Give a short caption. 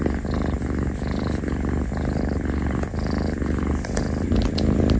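Domestic kitten purring steadily and close up while it is scratched under the chin, the contented purr of a relaxed cat.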